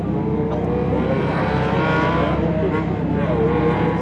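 Ferrari 512 TR's flat-twelve engine under acceleration as the car drives past on the track. The engine note climbs and is loudest about two seconds in, then rises again near the end as the car pulls away.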